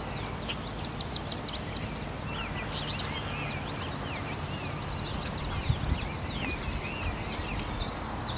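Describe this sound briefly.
Small songbirds singing in repeated bursts of quick, high chirps, over a steady low outdoor background hum.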